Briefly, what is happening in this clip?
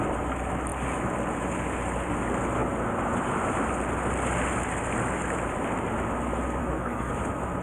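Steady sound of a fishing boat at sea: the engine running low and even under the wash of water along the hull.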